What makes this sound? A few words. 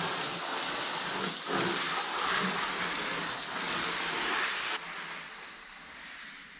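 hose spray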